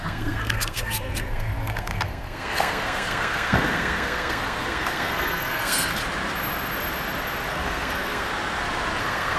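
A car moving slowly over a wet concrete car-park floor, heard from the car. Its engine hums low and a few sharp clicks sound in the first two seconds. From about three seconds in, a steadier, louder hiss of wet tyre and road noise takes over.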